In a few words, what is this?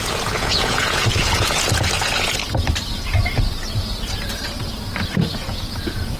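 pouring water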